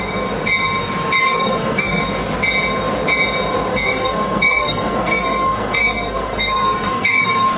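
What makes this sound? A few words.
freight train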